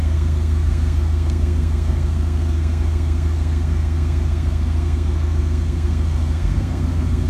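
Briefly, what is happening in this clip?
Audi A6 Allroad BiTDI's 3.0-litre V6 twin-turbo diesel idling steadily at the tailpipes.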